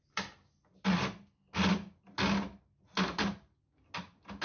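Opened-up CNY E900 embroidery machine running in a series of short mechanical bursts, about one every two-thirds of a second, each with a low motor tone underneath.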